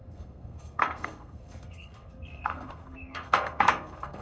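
Sharp clicks and clatter of small plastic cups knocking together and being set down on a metal table, one knock about a second in and a quick group of knocks about three and a half seconds in.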